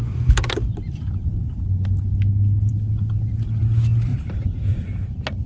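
A freshly landed largemouth bass being handled in a small fishing boat: a loud thud about half a second in, then scattered clicks and knocks over a low steady rumble. Heavy mouth breathing is close to the microphone.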